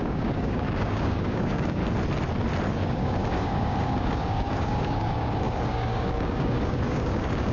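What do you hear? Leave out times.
Suzuki SV650's 645 cc V-twin engine running hard at track speed, its note rising and falling with the throttle, under a heavy rush of wind noise on the microphone.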